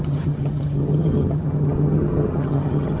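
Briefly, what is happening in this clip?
Hyundai IONIQ 5 N accelerating hard during a drift attempt: its pitched, engine-like drive sound revs up and down several times over a steady low drone.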